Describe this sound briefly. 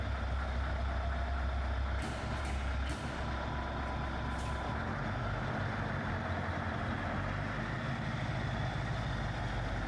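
Scania 143 M 500's 14-litre V8 diesel running as the tractor unit moves off at low speed, its note rising and falling with the throttle, with a few short hisses of compressed air from the air brakes.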